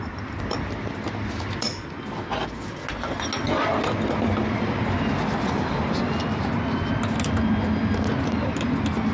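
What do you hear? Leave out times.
Metal hand tools clinking and clicking as a cap-type oil filter wrench and a torque wrench are handled and fitted together on a plastic tray.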